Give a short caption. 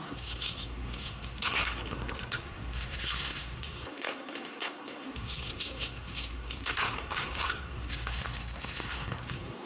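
Sequins being sprinkled onto slime in a plastic box: repeated bursts of light crinkly clicks and patter as they drop and settle, coming in several clusters over a low steady hum.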